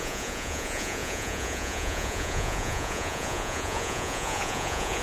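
Shallow river rushing over rocks: a steady wash of water noise.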